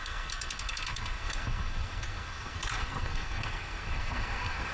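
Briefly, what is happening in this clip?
Riding noise from a bike-mounted camera on a moving mountain bike: wind on the microphone and road rumble.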